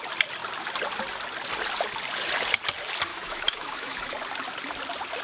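Homemade hydraulic ram pump running in a creek: water spurting and splashing out of its brass waste valve over the steady rush of the stream, with a few sharp clicks as the waste valve snaps shut.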